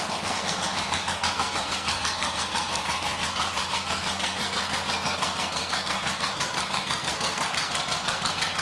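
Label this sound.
motorcycle engine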